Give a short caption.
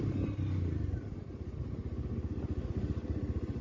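Motorcycle engine running as the bike is ridden.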